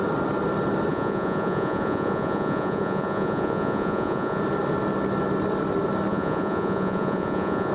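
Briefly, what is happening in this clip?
Aeroprakt A22LS microlight's Rotax 912 flat-four engine and propeller in flight, heard from inside the cockpit as a loud, steady drone with airflow noise and no change in power.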